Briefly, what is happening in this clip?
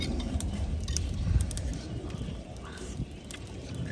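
Snail shells being handled and picked at with thorns, giving scattered light clicks and ticks over a steady low rumble, like wind on the microphone.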